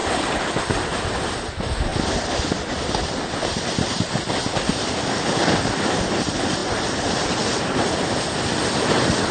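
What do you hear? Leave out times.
Snowboard sliding and scraping over packed snow in a steady hiss, with wind noise on the microphone.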